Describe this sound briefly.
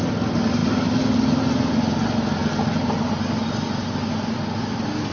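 A steady low hum of a running engine that fades slowly.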